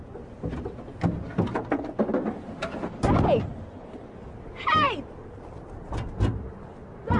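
A run of sharp clicks and knocks, broken by two short high-pitched cries, the first falling in pitch about three and a half seconds in and the second about five seconds in.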